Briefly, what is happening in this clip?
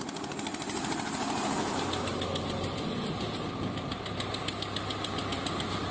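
Diesel engines of farm tractors and a JCB 3DX backhoe loader running steadily at low revs. The engine note changes abruptly a few times.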